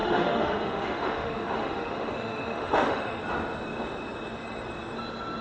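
R160 New York City subway train pulling into an underground station and slowing: a loud steady rumble of wheels on rail with a thin high wheel squeal. A single sharp bang comes about halfway through, and a steady whine sets in near the end as it brakes.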